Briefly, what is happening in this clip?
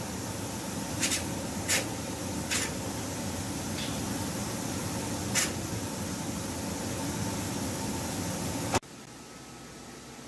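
Steady rushing air noise from a powder-coating spray booth: the powder gun's air spray and the booth's extraction airflow.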